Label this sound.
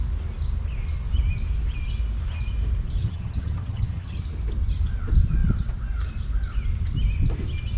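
wind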